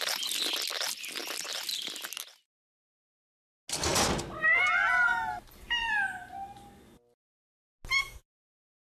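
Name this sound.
cat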